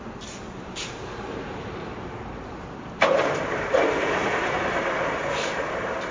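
Enco 14" x 40" geared-head engine lathe starting up: its drive cuts in suddenly about two and a half seconds in, jumps again a moment later, then runs with a steady mechanical whir.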